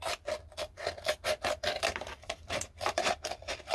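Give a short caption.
Scissors cutting through a thin plastic drinks bottle: a run of crackling snips with the plastic crinkling and squeaking as it is handled.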